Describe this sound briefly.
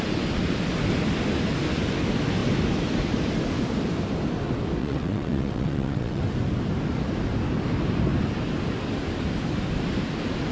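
Sea surf breaking and washing over a rocky shore, mixed with wind buffeting the microphone as a steady low rumble.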